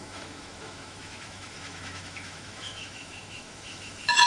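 Freshly fried karaboondi tipped from a stainless steel slotted ladle onto a plate, over a faint steady hiss, with a short ringing metallic clink near the end as the ladle meets the plate.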